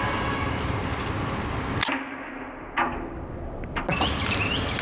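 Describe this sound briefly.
BB gun shooting at a shaken-up aluminium soda can.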